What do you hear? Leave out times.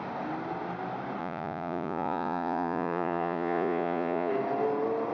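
Several Ferrari sports cars accelerating hard away one after another, their engines revving up through the gears in overlapping rising notes.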